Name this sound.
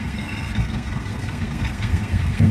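truck engine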